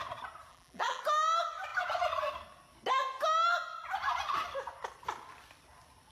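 Turkey gobbling: two gobbles, about half a second in and again about two seconds later, each a quick rattling run of notes ending in a held note, with the tail of an earlier gobble at the start.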